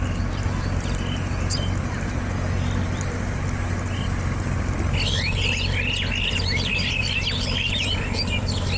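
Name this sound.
birds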